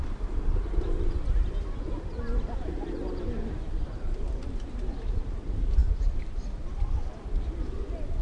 Piata Mare Sibiu
Children playing in the main square with water